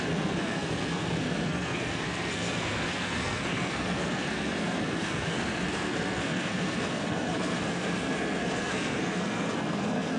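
Freight train of open coal wagons rolling past on the rails: a loud, steady clatter and rumble of wheels on track. The last wagon passes near the end and the sound drops away quickly.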